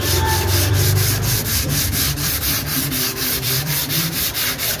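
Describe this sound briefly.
120-grit sandpaper rubbed by hand over dried body filler on a car door: dry hand-sanding in rapid, even back-and-forth strokes.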